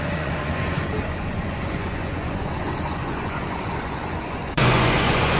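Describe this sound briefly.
Diesel engine of a Citybus double-decker bus running as it drives slowly past and on through the terminus, over steady traffic noise.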